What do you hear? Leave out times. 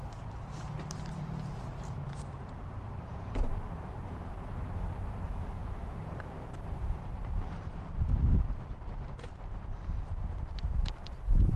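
Wind rumbling and buffeting on a hand-held microphone, with handling noise and footsteps as the camera is carried around a parked car.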